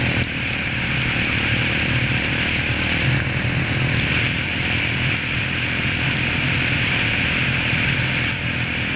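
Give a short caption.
Yamaha Raptor 700 SE quad's single-cylinder four-stroke engine running while the quad is ridden.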